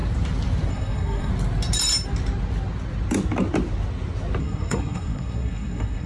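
Metal clinks and knocks as a lead-acid battery plate pack is worked into a plastic battery case with pliers: one bright clink about two seconds in, then a few short knocks a little after three seconds and another near five seconds, over a steady low rumble.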